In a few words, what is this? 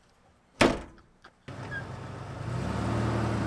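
car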